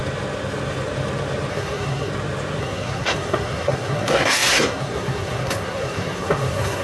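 Clicks and clinks of cookware at an induction hob, with one short clatter about four and a half seconds in as the loudest moment, over a steady low hum.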